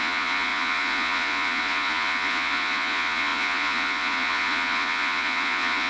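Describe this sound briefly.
Steady hiss of band static from a General Stonewall Jackson 10-meter base station's receiver, heard through its speaker between on-air transmissions with no station coming in.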